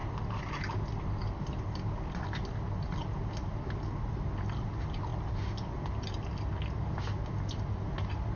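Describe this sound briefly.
A person eating.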